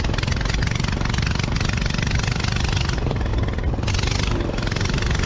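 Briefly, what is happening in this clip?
Off-road go-kart's small engine running steadily while it drives along a dirt trail.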